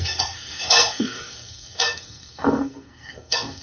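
A few light metal knocks and clinks, about five spread over the four seconds, as a pressure cooker is handled and its lid put on.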